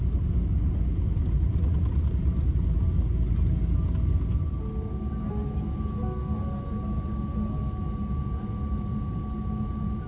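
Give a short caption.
Cabin noise of a Boeing 777-300ER on its landing rollout.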